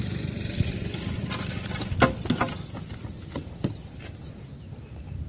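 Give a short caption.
Scattered soft knocks and rustles from a sack dropped on dirt ground and hands handling a parked motorcycle that is not running, over faint outdoor background noise.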